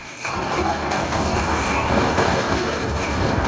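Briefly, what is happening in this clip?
Metal latch on a corrugated steel roll-up storage-unit door clicks.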